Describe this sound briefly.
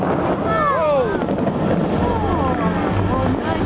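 Loud, steady rush of water from the Fountains of Bellagio's jets spraying up and falling back into the lake, with wind buffeting the microphone. Onlookers' voices chatter over it.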